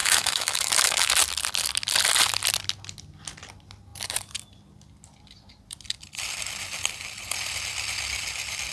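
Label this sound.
plastic packaging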